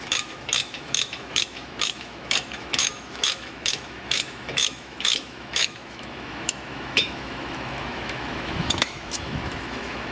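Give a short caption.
Hand ratchet clicking as a socket turns a bolt on a car's front brake caliper.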